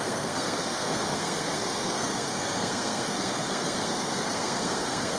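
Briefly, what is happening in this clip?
Mountain stream running: a steady, unbroken hiss of flowing water.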